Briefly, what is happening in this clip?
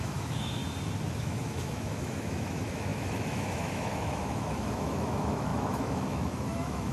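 Steady outdoor background noise, a low rumble with hiss over it.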